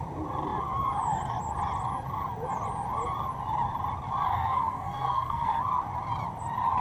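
A large flock of migrating birds flying overhead, calling continuously with many honking calls overlapping into a steady clamour. Fainter high whistles from other birds come through about one and a half to two and a half seconds in.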